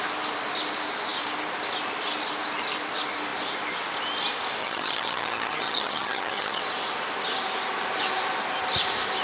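Small birds chirping in short, quick, repeated calls over the steady hiss and faint hum of a rail yard, where an ÖBB class 1216 electric locomotive is slowly hauling a freight train out.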